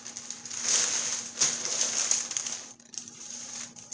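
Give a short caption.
Paper crinkling and rustling in several bursts as a raw lamb shoulder is lifted, turned and seasoned on a sheet of paper.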